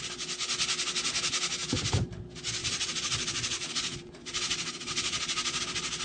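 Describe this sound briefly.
Italian breadcrumbs shaken from a canister onto fish fillets in a glass baking dish: a quick, even rustling shake, broken by three short pauses.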